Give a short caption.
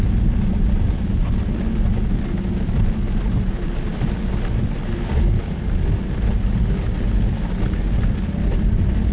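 Range Rover Sport driving along a wet dirt track, heard from inside the cabin: a steady low rumble of tyres and running gear, with rain on the body and windscreen.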